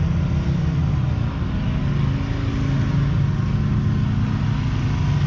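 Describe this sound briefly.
Racing engines running steadily and loudly.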